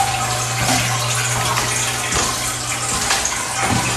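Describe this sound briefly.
Aquarium filter running: a light trickle of water over a low hum, with a few soft knocks.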